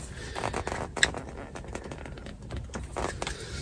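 Light, irregular clicks and taps from hands handling a car armrest and its plastic interior trim, with one sharper click about a second in.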